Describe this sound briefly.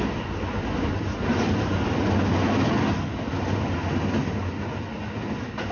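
Shin-Keisei Line local train running between stations, heard from inside the carriage.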